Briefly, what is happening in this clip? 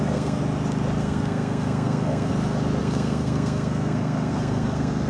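A steady low motor hum runs throughout.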